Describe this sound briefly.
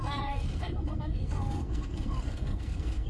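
Car interior noise while driving on an unpaved dirt road: a steady low rumble of tyres and engine, with voices talking over it.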